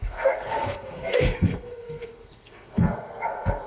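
Young boy whimpering in a long, thin, drawn-out whine, with a single thump about three seconds in.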